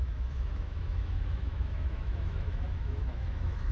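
Iveco S-Way's 11.1-litre six-cylinder diesel engine idling, a steady low rumble heard from inside the cab.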